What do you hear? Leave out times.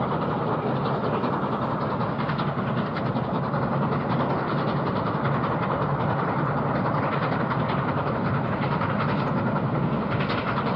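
Steam locomotive hauling a train: a steady mix of exhaust from the chimney and the run of the carriages' wheels over the rails.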